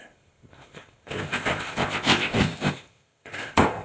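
The crisp crust of a freshly baked loaf crunching and crackling as it is cut open. There is a quick run of rasping crunches, then two more sharp crunches near the end.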